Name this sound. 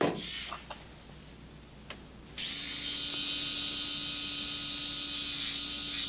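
dental handpiece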